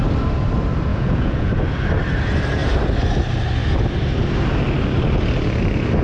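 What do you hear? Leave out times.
Steady drone of a motor scooter's engine while riding, with road noise.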